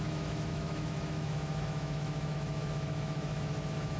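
Bayliner 2452 cabin cruiser's engine running steadily while under way, a constant low drone with a steady hiss over it, heard from the helm behind the windshield.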